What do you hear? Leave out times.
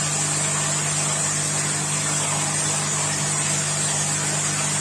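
Steady low hum with a high hiss from running aquarium equipment such as filters and an air pump.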